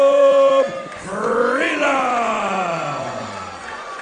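A ring announcer's drawn-out call of a fighter's name. One high note is held until just under a second in, then a second long syllable rises briefly and slides down in one long falling tone.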